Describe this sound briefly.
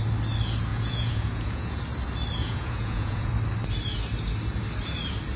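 Outdoor chirping.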